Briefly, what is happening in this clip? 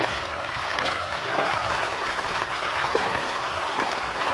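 Tambaqui crowded in a closing seine net, thrashing at the surface: continuous splashing made of many small sharp splashes.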